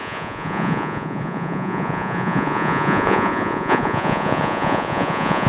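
A truck engine running. Its sound swells about half a second in, the pitch rises and falls, and then it settles into a steady run.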